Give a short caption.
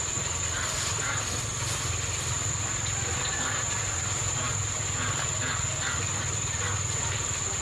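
Insects buzzing steadily on one high note.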